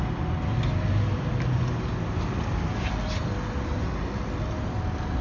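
Steady low outdoor background rumble of an urban street, with a few faint short high chirps.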